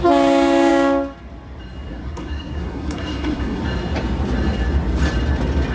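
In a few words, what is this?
locomotive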